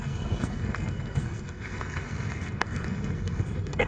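Car driving at low speed, heard from inside the cabin: a steady low engine and road rumble with small knocks and rattles. There is a brief pitched sound about four seconds in.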